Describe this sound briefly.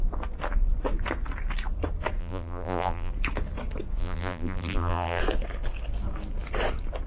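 Close-miked eating sounds: a person biting into and chewing crispy fried food. Many quick, irregular crunches and crackles, with a few longer wet mouth sounds.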